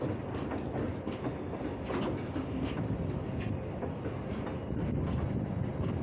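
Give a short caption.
Open freight wagons of a goods train rolling past close by: a steady rumble with the wheels clicking over the rail joints.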